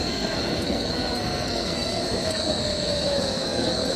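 A Berlin low-floor tram passing close by at low speed: rolling rail noise with a steady high-pitched squeal and a lower whine that slowly falls in pitch.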